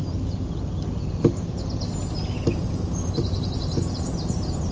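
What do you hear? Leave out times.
Outdoor riverside ambience: small birds singing in quick high trills over a steady low rumble.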